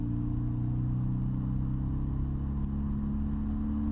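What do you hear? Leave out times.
Supercharged 1.6-litre four-cylinder engine of a Mini Cooper S (R53) with a straight-piped exhaust, heard from inside the cabin while driving through the gears of its manual transmission. The engine note climbs under acceleration and drops at each gear change, a few times, with a stretch of steady cruising in between.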